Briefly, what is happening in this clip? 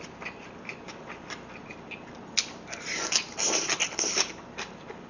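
Close-miked eating: a person chewing spicy mixed noodles with young radish kimchi in small wet clicks, broken a few times by bursts of loud noodle slurping.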